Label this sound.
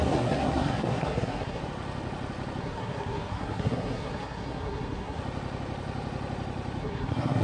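motorcycle engine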